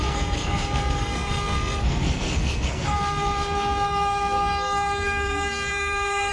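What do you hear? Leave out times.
Train horn sounds in two long, multi-note blasts.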